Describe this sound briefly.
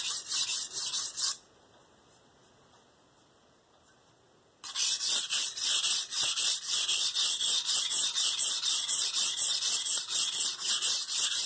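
Steel santoku blade scraped in rapid back-and-forth strokes on a wet Shapton Pro 320-grit whetstone lubricated with soapy water, a rasping grind. A short, quieter run of strokes comes first.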